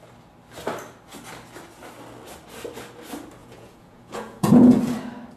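Foam packing blocks and a plastic-bagged speaker being handled: light rustling, scraping and small knocks, then one loud thump about four and a half seconds in.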